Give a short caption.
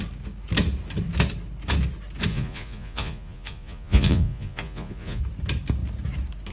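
Irregular sharp metallic clicks and clinks of pliers and a steel split ring knocking against aluminium leg pins, as a rubber ball foot is worked off the ring by hand.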